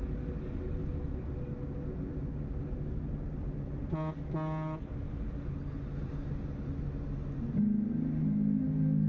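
Engine and tyre noise inside a car driving in highway traffic. About three and a half seconds in, a vehicle horn gives two short toots. From about seven and a half seconds in, a louder low steady drone comes up for about three seconds.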